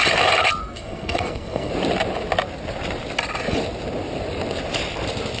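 Conifer branches brushing and scraping past the camera and gear in a loud rush near the start, then footsteps through dry fallen leaves with a few sharp clicks.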